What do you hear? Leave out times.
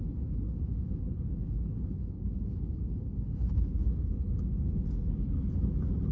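Airbus A320 cabin noise on landing: a steady low rumble of engines and runway roll.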